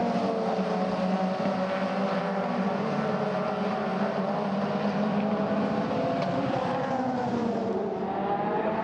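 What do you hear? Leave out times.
Caterham Seven race cars' four-cylinder engines running hard on track, several engine notes overlapping and rising and falling in pitch as the cars pass and change gear.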